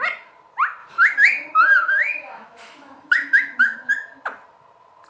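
Rose-ringed parakeet giving quick runs of whistles and chirps, many rising in pitch, in three bursts with short pauses between and one falling whistle near the end.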